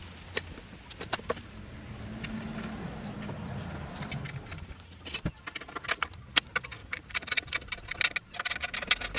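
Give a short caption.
Irregular light metal clinks and taps from hands working on the engine's chrome exhaust pipes and fittings.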